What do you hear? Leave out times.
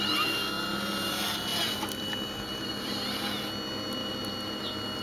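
Hydraulic pump of a radio-controlled Hitachi 870 model excavator running with a steady whine.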